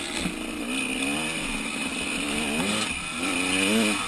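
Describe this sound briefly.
Dirt bike engine ridden along a bumpy dirt track, its revs rising and falling again and again as the throttle opens and closes.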